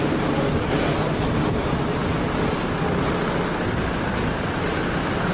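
Steady city street traffic noise: a continuous low rumble of vehicles on the road.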